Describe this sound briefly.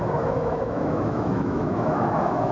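Jet noise from the twin J79 turbojet engines of a JASDF F-4 Phantom II during a low display pass.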